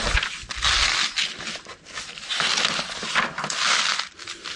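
Sheets of paper instructions rustling and crinkling as a gloved hand turns and shuffles the pages, in several irregular rustles.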